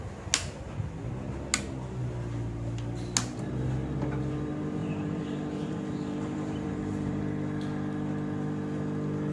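Three sharp clicks, then a hot air rework gun's blower starting up and settling into a steady, even hum, blowing hot air on a phone's edge to soften the screen adhesive.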